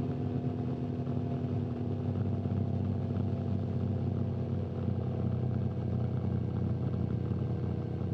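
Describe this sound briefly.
Motorcycle engine running steadily at low speed close to the microphone.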